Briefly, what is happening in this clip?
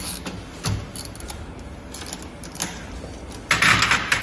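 Small metal parts and hand tools clicking and clinking as an engine is taken apart by hand.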